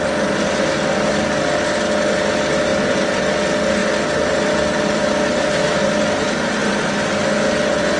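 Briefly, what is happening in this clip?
Wood lathe running steadily with a mallet handle spinning between centres while a rag buffs wax onto it: an unbroken motor hum with a clear steady tone.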